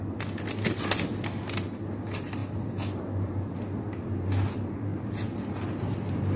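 Tongs clicking and scraping as baked breaded chicken strips are turned over on a parchment-lined baking tray, with the paper rustling, in scattered short bursts over a steady low hum.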